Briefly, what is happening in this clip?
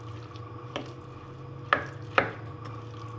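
A white ceramic spoon mixing minced chicken stuffing in a ceramic bowl, with four sharp clinks of spoon against bowl over a steady low hum.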